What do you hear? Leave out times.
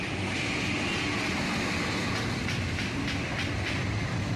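CC 206 diesel-electric locomotive passing on a viaduct.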